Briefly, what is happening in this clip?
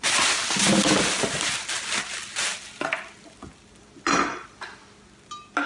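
Kitchenware being handled.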